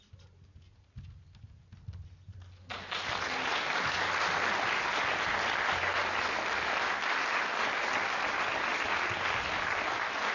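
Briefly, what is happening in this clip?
Audience applauding.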